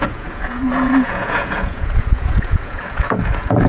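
A large catfish and a gill net being handled on the floor of a small boat: a low rumble throughout, with two sharp knocks about half a second apart near the end.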